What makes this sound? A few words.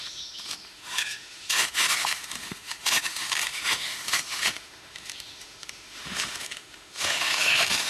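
shovel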